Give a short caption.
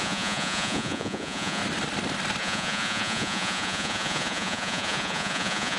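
Eurocopter EC130 B4 helicopter running steadily.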